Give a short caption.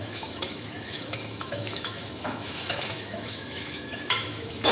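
Wire whisk stirring thin gram-flour and curd batter in a stainless steel bowl: soft swishing with scattered light ticks of the wires against the bowl.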